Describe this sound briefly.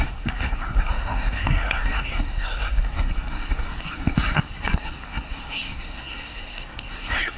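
Close grappling heard through a body-worn camera: handling rumble and scuffing, with several sharp knocks as bodies and gear hit the camera.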